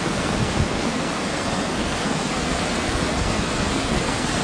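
Steady rush of shallow water washing over sand, with a low rumble of wind on the microphone.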